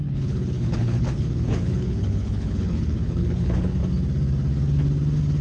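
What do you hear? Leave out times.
Demolition derby car's engine revving hard up and down again and again as it accelerates and backs into hits, with several sharp bangs of impacts along the way.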